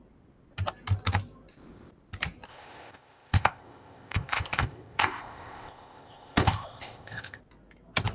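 Computer keyboard keystrokes, typed in short irregular bursts of clicks with brief pauses between them.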